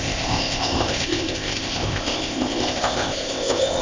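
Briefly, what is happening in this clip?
OO gauge model locomotive running along the track.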